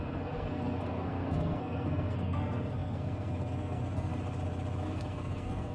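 Fishing boat's engine running with a steady low drone, over the wash of the sea against the hull.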